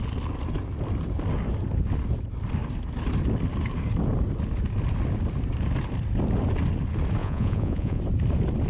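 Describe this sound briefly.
Wind buffeting the microphone of a camera on a mountain bike riding down a dirt trail, with frequent short knocks and rattles from the bike over rough ground.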